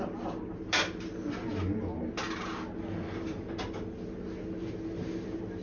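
Shop room tone with a steady low hum and faint voices, broken by one sharp clack about half a second in, a short rustle around the middle and a few light clicks, the sounds of things being handled.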